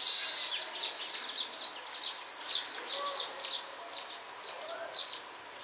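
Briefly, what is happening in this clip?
Baya weavers chattering.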